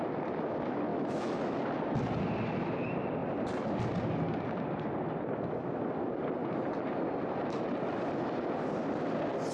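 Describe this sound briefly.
New Year's Eve fireworks and firecrackers going off all across a city: a continuous din of many bangs and crackles blended together, with sharper nearer bangs standing out now and then.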